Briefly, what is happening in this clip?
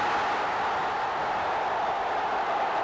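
Large stadium crowd cheering a goal.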